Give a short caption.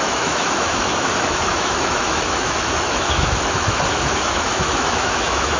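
Shallow stream gurgling over stones and a small weir, a steady rush of water.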